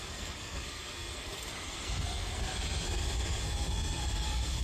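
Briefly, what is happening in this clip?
Korean Air Airbus A220-300's Pratt & Whitney PW1500G geared turbofan engines spooling up on the runway for takeoff.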